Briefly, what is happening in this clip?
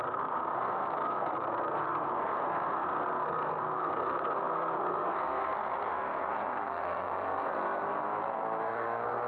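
Honda MSX125's single-cylinder four-stroke engine running under way, under heavy wind and road noise.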